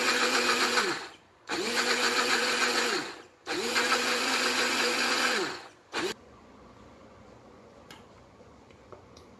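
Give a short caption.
Karaca Blendfit&Go personal blender run in about eight short pulses, blending fruit and yogurt. Each pulse.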